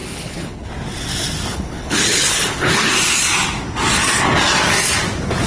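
Cut-down Bagnall 0-4-0ST saddle tank steam locomotive pulling away slowly, giving a run of loud, uneven chuffs of exhaust steam about one a second, with hissing from the cylinder drain cocks.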